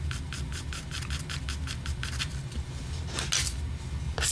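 Pencil scribbling back and forth on a thin sheet of cigarette paper on a wooden bench, in quick even strokes about six a second. The scribbling stops about three seconds in, followed by two sharp taps, the first the loudest sound here.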